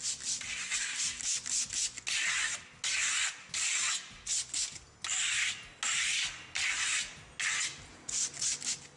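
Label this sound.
trowel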